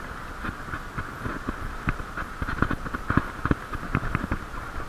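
Bicycle ride over brick paving heard through a waterproof camera case: a steady hiss with irregular knocks and ticks, several a second, from the bike and camera jolting over the bricks.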